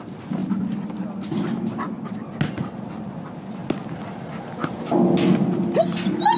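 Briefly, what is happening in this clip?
German Shepherd panting.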